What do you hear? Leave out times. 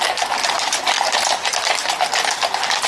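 Hooves of a column of ridden horses clip-clopping at a walk on asphalt, many overlapping steps in an irregular patter, with onlookers talking underneath.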